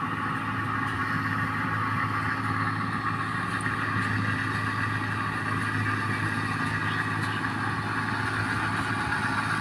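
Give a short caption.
A New Holland 1545 rice combine harvester runs steadily while cutting and threshing rice, a continuous engine and machinery drone that grows a little louder as it comes closer.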